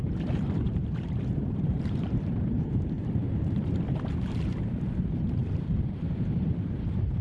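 Wind buffeting the microphone in a steady low rumble, with a few faint splashes from a hooked pink salmon thrashing at the surface.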